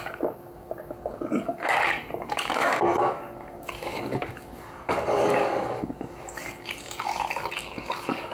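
Ginger ale poured from a can into a glass of iced tea, a liquid pour with a few clicks and knocks from handling the can and glass.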